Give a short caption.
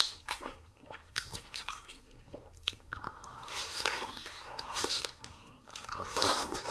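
A person eating malatang close to the microphone.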